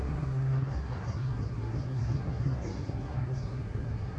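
Steady low hum of city traffic, with a small bird chirping a quick run of short, high, falling notes from about a second in until near the end.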